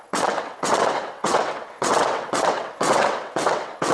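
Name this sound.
gunfire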